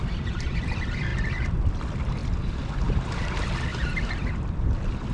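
Steady low wind rumble buffeting the microphone, mixed with the wash of river water along the shore.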